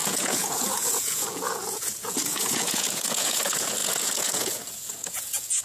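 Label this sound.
puppy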